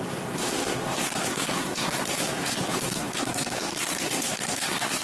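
Small packaging crinkling as it is handled, a dense run of crackles starting about half a second in.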